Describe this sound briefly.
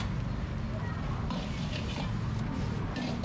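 Egg fried rice being cooked in a wok.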